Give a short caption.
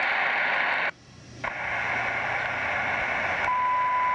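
Tecsun PL-660 shortwave radio tuned to 10 MHz, playing the WWV time-signal station.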